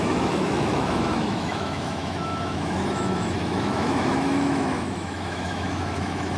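Concrete mixer truck's diesel engine running as it manoeuvres, with a reversing alarm beeping at an even pace.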